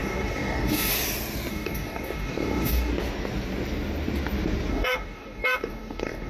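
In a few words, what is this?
car horn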